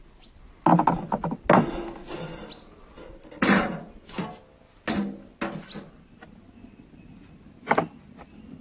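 A series of irregular knocks and clatters from objects being handled, about seven in all, the sharpest about one and a half seconds in.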